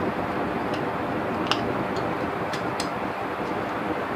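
A few small, sharp clicks and ticks of parts and tools being handled while a projector is reassembled, over a steady background hiss.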